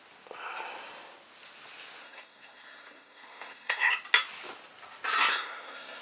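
Metal dishes and utensils clinking and scraping in a kitchen: a few sharp clinks, one brief scrape, and a loud clink near the end.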